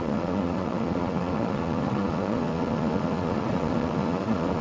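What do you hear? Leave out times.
Variable-speed blower in a Goodman AEPF air handler ramping up: a steady rush of air and motor noise growing gradually louder as its current draw climbs. A light rattle in it is put down to a loose baffle plate inside the cabinet.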